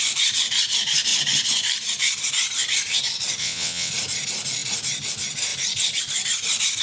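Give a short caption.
Soft-steel Ikea kitchen knife ground on a cheap, soft 320-grit water stone: fast, even back-and-forth sharpening strokes, a steady scraping rasp.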